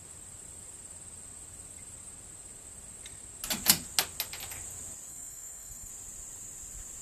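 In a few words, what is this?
rifle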